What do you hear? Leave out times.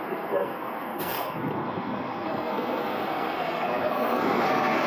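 A 2020 Nova Bus LFS diesel city bus pulling away from a station stop.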